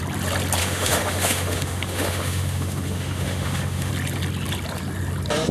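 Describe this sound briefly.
A boat's engine runs with a steady low hum.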